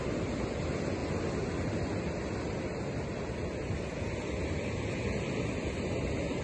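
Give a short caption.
Surf breaking and washing over a cobble beach.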